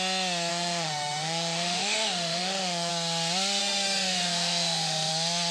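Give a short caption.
Stihl MS 500i fuel-injected two-stroke chainsaw at full throttle, cutting into the trunk of a large pine, its pitch wavering under load.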